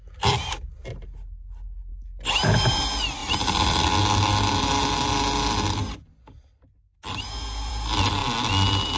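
Cordless drill boring a hole through plastic dashboard trim with a twist bit, in two runs. The motor spins up with a rising whine about two and a half seconds in and runs for about three and a half seconds, stops, then spins up again a second later and keeps going. A sharp knock comes about half a second in.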